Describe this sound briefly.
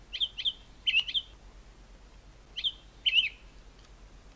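Bird chirping.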